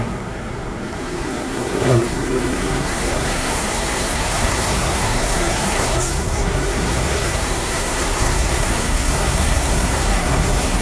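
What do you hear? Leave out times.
Porsche 993 GT2 Evo tribute race car's flat-six engine, heard from inside the cockpit, accelerating hard at full throttle.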